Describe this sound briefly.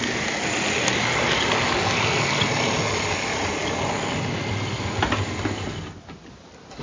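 HO scale model train running on the layout.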